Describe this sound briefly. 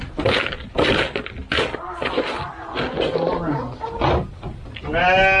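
Turkeys pecking dry treats out of a plastic bowl, a rapid run of sharp irregular clicks and taps.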